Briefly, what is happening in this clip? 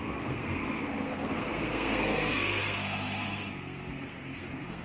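Street traffic: cars driving along a city street.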